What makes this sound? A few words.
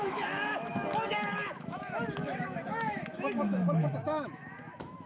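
starting gate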